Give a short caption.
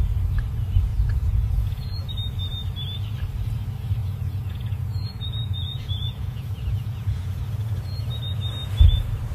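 White-browed scrub robin singing.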